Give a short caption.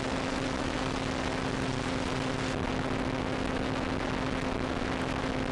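Steady hiss of static with a constant low hum.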